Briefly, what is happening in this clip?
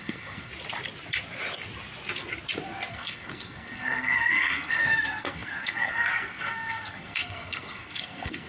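Chickens clucking and calling.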